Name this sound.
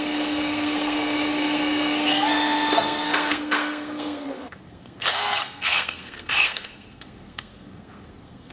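drill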